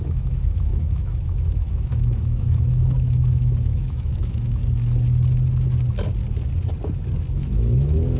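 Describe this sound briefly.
Steady low rumble of a car's engine and tyres on wet pavement, heard from inside the cabin.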